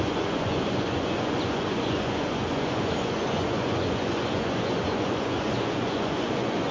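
Steady rushing outdoor background noise, even and unbroken, with no distinct calls or events standing out.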